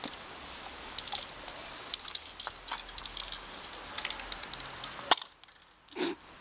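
Aerosol spray paint cans being handled and used, giving scattered short, high-pitched rattles and hisses over a low background hum. A single sharp click comes about five seconds in.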